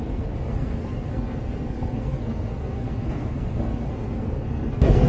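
Farm machine's diesel engine running with a steady low drone. About four and a half seconds in it suddenly jumps louder.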